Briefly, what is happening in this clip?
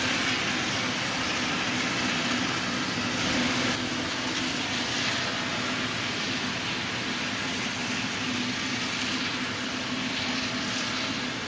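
Claas Jaguar 970 self-propelled forage harvester at work chopping maize and blowing it into a trailer, with the tractor running alongside: a loud, steady machine drone with a constant low hum.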